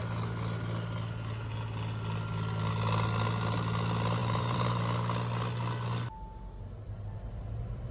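Tractor diesel engine running steadily, with a strong low hum. About five and a half seconds in it cuts off abruptly to a quieter low rumble with a faint, on-and-off high tone.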